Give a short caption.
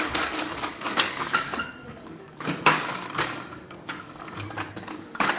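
Mechanical plastic toy dog walking on a stone floor.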